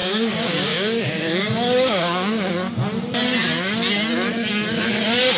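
Several 85cc two-stroke motocross bikes racing on a dirt track, their engines revving hard, the pitch repeatedly climbing and dropping with throttle and gear changes, several engines overlapping.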